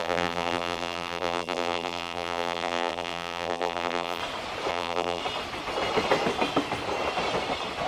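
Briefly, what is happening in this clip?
Long freight train of container flat wagons passing close by, the wheels clattering regularly over the rail joints.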